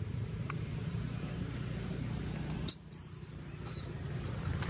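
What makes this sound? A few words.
monkey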